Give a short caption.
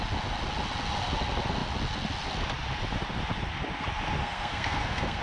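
Wind rushing over the microphone of a camera riding along in a bicycle criterium.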